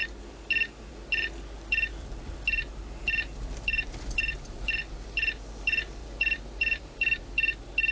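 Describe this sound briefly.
Beltronics RX65 radar detector sounding its Ka-band alert.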